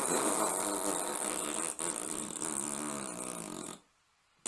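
A person blowing a long, fluttering raspberry to imitate a fart, wavering in pitch. It stops about four seconds in, and a brief sound follows near the end.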